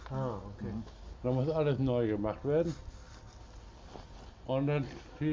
ein mieter berichtet über die folgen der sanierung der häuser sanitasstrasse / mannesallee durch die saga gwg
Hamburg, Germany